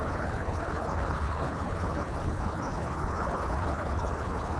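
Steady, faint rushing of a distant radio-controlled model plane in flight, with a few short, faint high chirps.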